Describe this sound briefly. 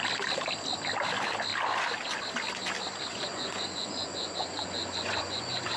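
Water splashing and sloshing in several separate bouts, over a steady high, rapidly pulsing chorus of calling animals and a faint low hum.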